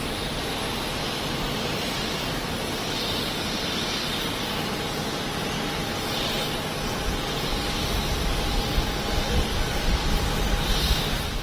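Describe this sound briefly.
Steady aircraft engine noise across an airport apron.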